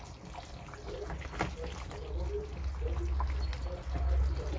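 A ladle scooping and stirring thick palm-nut soup in a steel pot, with liquid slopping and a few clicks as the ladle knocks against the pot.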